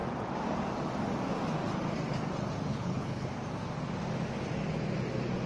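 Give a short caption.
Road traffic passing on a highway, cars and a motorcycle, as a steady rush over a low, even engine drone.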